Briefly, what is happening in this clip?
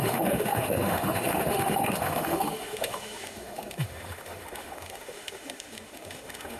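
Underwater sound of a scuba dive.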